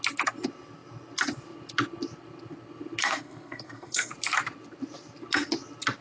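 Computer keyboard keys pressed in irregular single clicks and short runs, fairly quiet, over a faint steady hum.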